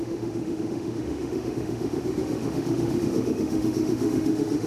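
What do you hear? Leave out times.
Meitetsu electric train pulling away from the platform: motors and wheels rumbling on the rails, growing louder as it gathers speed.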